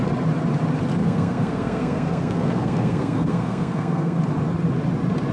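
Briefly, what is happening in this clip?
A road vehicle driving, its engine running at a steady drone with road noise; the engine note wavers a little but never rises or falls sharply.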